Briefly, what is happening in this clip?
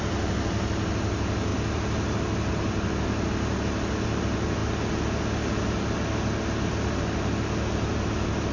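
Renault Kwid automotive four-stroke engine of a Mistral ultralight running steadily in flight, heard from inside the cockpit as a constant low drone with wind noise.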